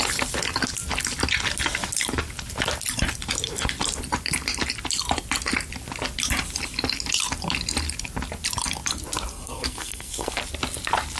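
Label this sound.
chewing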